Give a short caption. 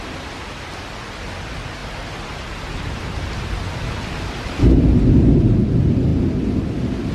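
Steady rain falling throughout.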